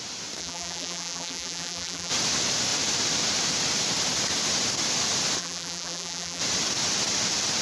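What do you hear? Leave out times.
A swollen river in flood rushing past, mixed with falling rain.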